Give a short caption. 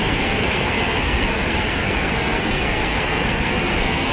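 Steady rushing of river water pouring over a low dam's spillway, with wind rumbling on the microphone.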